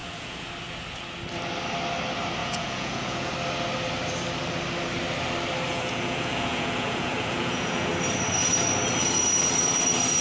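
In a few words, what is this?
diesel railcar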